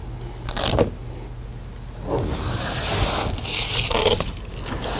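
Hook-and-loop fastener strip being handled and pressed along the edge of a carpeted bed-liner mat: a short crackle about a second in, then about three seconds of rasping, loudest near the end.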